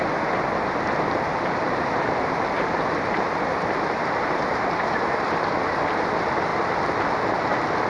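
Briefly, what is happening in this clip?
Heavy rain pouring down steadily: an even, dense hiss of rain hitting the street and the roofs around it.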